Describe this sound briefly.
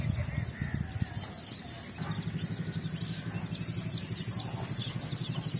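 Free-ranging chickens.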